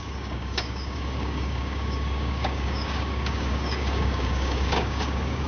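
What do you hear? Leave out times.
Automated side-loader garbage truck working its hydraulic arm: the diesel engine runs and revs up and down with rising and falling whines as the arm lifts, dumps and lowers carts, several times over.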